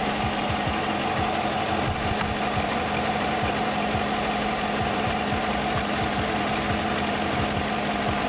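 GMC Denali truck's V8 engine idling steadily, heard close up from under the open hood.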